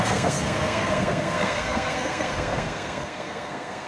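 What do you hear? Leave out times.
A train passing over the level crossing.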